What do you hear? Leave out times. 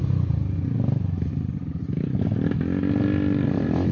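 Yamaha dirt bike's engine revving up and down again and again in short throttle blips while it is ridden slowly down a rough dirt trail.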